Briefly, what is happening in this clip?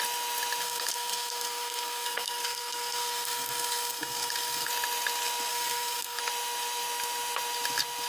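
Plastic coil comb being drawn through the bent fins of a window air conditioner's condenser coil: faint, irregular scratching and small clicks as the teeth straighten the fins.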